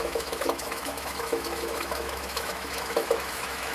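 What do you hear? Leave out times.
Steady rain falling on a tiled roof, with many small drips and splashes.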